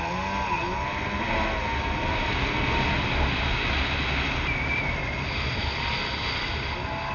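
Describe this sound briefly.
Jet ski engine running under way, its pitch rising and falling with the throttle, over a steady rush of wind and water.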